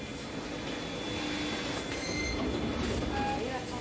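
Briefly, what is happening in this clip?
CP Bourg CMT 130 three-knife trimmer running.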